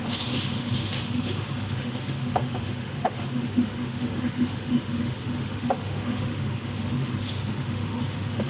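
Chili paste sizzling in hot oil in a frying pan, a steady hiss with scattered crackles, over a steady low hum.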